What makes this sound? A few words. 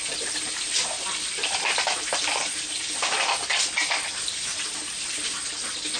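water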